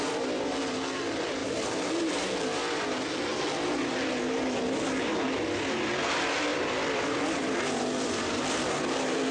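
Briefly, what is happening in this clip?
A field of dirt late model race cars running at speed, several V8 engine notes sounding together and wavering up and down in pitch without a break.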